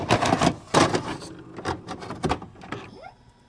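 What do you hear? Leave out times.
A mechanism clicking and clunking, like a videocassette being loaded into a VCR.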